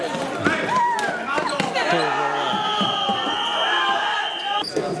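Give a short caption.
Indoor floorball game sounds: players' voices calling out over the clatter of sticks, ball and shoes on the court.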